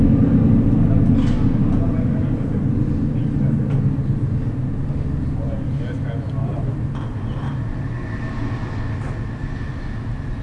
neue maastrichter, backyard - neue maas, abluft / exhaust
22.04.2009 21:00 abluft der tiefgarage, exhaust of the basement garage.